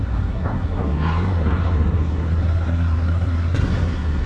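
A steady low engine drone with a few short clanks and knocks over it.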